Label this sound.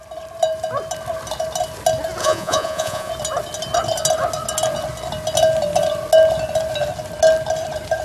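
sheep bell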